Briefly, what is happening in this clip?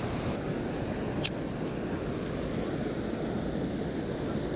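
Steady rush of water pouring over a low dam spillway into churning whitewater, with a few faint clicks.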